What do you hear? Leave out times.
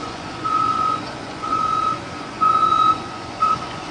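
Reversing alarm on a construction machine.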